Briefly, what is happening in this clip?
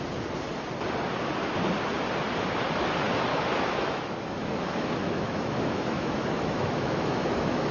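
Heavy storm surf crashing and washing continuously, with wind.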